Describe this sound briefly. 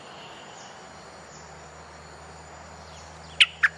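Bulbul lure call.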